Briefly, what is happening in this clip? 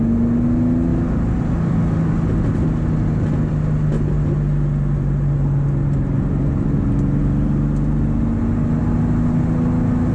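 VW Golf Mk2's VR6 narrow-angle V6 engine and exhaust, heard from inside the cabin while driving.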